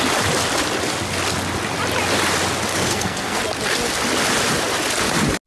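Rushing, splashing water: a steady noise with small splashes through it, broken by a sudden brief dropout near the end.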